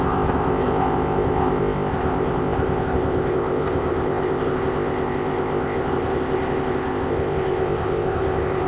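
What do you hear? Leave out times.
Adventure motorcycle's engine running under way at fairly steady revs.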